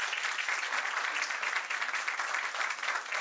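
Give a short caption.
Audience applauding.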